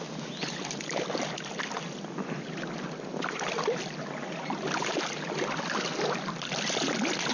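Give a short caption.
Water splashing and sloshing as a hooked brown trout thrashes at the surface and the angler wades toward it through the stream.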